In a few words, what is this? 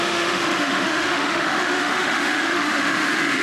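motocross bikes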